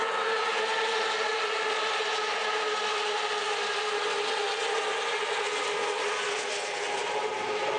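A dense pack of Moto2 racing motorcycles, Honda 600 cc four-cylinder engines, at high revs going through a corner. The many engines overlap into a steady, loud mix of several pitches.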